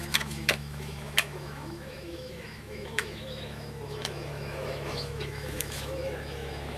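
A dove cooing faintly over a steady low hum, with a few light clicks and rustles from a half-face respirator and hood being pulled on.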